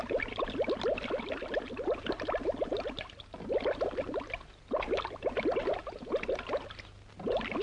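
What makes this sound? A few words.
water bubbles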